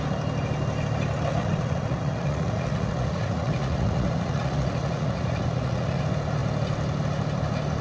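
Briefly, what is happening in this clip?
Sanman 6000 tractor's diesel engine running steadily.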